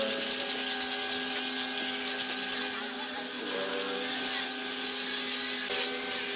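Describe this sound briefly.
Angle grinder with a sanding disc running against a wooden frame: a steady motor whine over the hiss of abrasive on wood.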